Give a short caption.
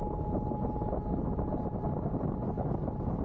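Suzuki Jimny driving along a gravel forest track, heard from a roof-mounted camera: a steady rush of wind on the microphone over engine and tyre noise, with scattered small ticks.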